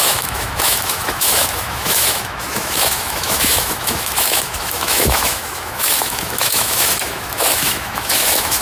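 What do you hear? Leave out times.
Footsteps walking through dry leaf litter on a woodland path, a short rustle with each step at an uneven walking pace.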